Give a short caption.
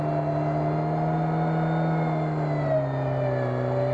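Lada Niva's four-cylinder petrol engine pulling hard up a muddy slope.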